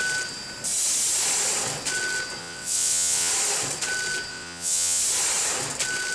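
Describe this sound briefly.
Vertical packing machine bagging dog-food pellets.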